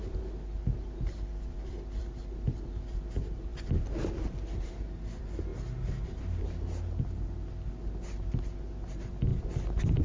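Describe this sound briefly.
Felt-tip marker writing numerals on a board: short strokes, one after another, over a faint steady hum.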